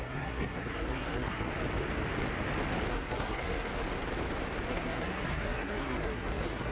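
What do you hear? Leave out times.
Roller coaster ride heard from on board: steady rushing wind buffeting the microphone over the low rumble of the train running along its track.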